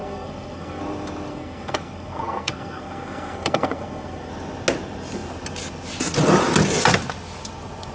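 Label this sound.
refrigerator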